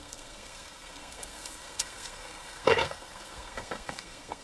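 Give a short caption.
Onions and peppers sizzling faintly as they sauté in frying pans.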